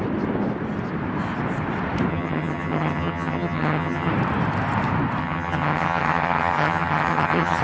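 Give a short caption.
Indistinct voices of spectators and players across an outdoor soccer field, with no clear words, over a steady background hiss.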